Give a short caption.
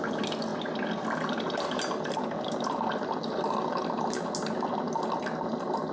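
Ninja CFP300 DualBrew coffee maker brewing a K-cup: hot coffee running from the brew head into a glass mug in a steady stream, with small splashing drips.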